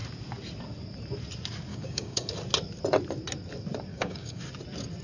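Light clicks and taps of a brake shoe and return spring being handled and fitted on a drum-brake backing plate, with a cluster of sharper clicks a little past halfway.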